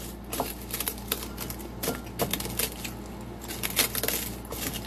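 Metal fork clicking and scraping against a ceramic bowl as it crushes Cheetos cheese puffs: a run of irregular sharp clicks and light crunches, over a faint steady electrical hum.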